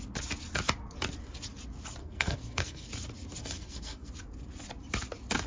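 A deck of oracle cards being shuffled and handled by hand: a run of quick, irregular card slaps and rustles.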